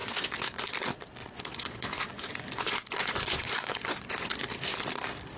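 Silver foil wrapper of an SPX hockey card pack being torn open and crinkled by hand: a dense, irregular run of sharp crackles.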